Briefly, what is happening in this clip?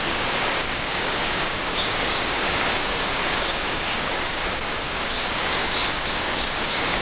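Loud, steady rush of a waterfall in a river gorge.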